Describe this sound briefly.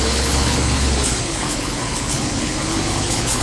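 Volvo hybrid city bus heard from the passenger cabin with its diesel engine running again, a low drone under a whine that rises in pitch as the bus gathers speed.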